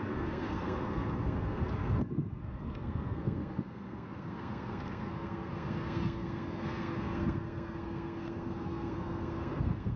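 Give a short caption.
Boeing 737's jet engines running at idle, heard as a steady rushing noise with a low hum through wind and sleet on the microphone.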